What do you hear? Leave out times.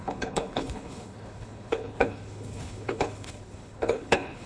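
Wrench working the nuts on the threaded take-up rods at the tail of a drag chain conveyor, tightening the loose chain: about a dozen irregular sharp metal clicks and clinks.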